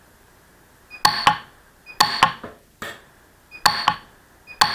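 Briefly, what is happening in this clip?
PUK 3S micro pulse-arc welder firing on an 18ct gold ring, building up gold on its rubover setting and claws.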